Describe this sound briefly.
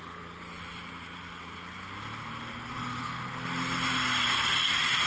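Jet ski engine speeding up.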